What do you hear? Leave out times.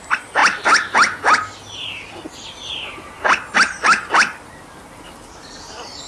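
Squirrel barking calls.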